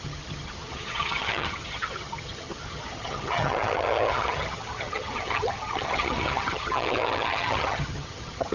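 River water splashing and sloshing in a few bursts, about one and a half, three and a half and six and a half seconds in, over a faint low hum.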